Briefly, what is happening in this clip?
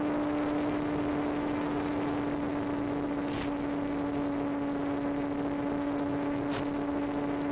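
The Easy Star RC plane's electric pusher motor and propeller giving a steady, even drone at constant throttle, picked up by the onboard FPV camera. A few sharp clicks of radio static break in now and then.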